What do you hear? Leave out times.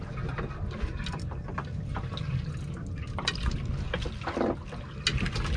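Water lapping and splashing against the hull of a small fishing boat sitting still on the water, over a low rumble. Scattered short clicks and knocks of gear being handled on deck.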